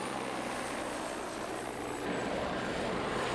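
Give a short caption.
Westland Wasp helicopter in flight, manoeuvring overhead: the steady beat of its rotors with the high whine of its Rolls-Royce Nimbus turboshaft engine, the pitch slowly sliding up and down as it passes and turns.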